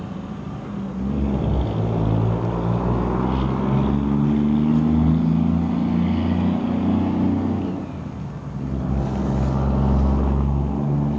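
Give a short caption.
Road traffic passing: cars and a truck accelerating along the street, their engines climbing in pitch and dropping back at each gear change, several vehicles one after another.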